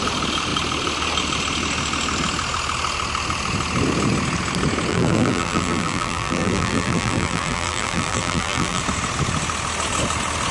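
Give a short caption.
A large engine running steadily with a constant drone and a steady whine above it, overlaid with uneven low rumbling.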